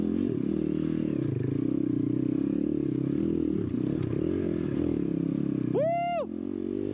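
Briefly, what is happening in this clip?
Apollo RFZ 125cc four-stroke single-cylinder pit bike engine under load on a steep rocky climb, its pitch rising and falling with the throttle.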